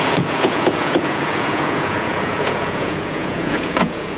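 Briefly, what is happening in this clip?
Semi-truck diesel engine idling steadily.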